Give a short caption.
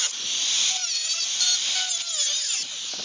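Makita angle grinder cutting into the steel side of a fire safe and its grey concrete-like fill, its motor pitch sagging and recovering as the disc bites.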